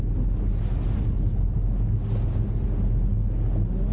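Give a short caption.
Fairline Targa 38 motor cruiser underway: a steady low engine drone mixed with the rush of water, under wind noise on the microphone.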